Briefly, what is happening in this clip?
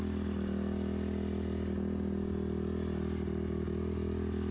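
Honda CRF250R's single-cylinder four-stroke engine running under way, mostly at a steady pitch. Several times the revs dip briefly and climb back, as the throttle is rolled off and on again.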